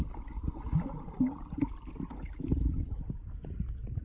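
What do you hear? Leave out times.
Muffled underwater water noise of a dog diving and paddling in clear water, with gurgling and many scattered low knocks.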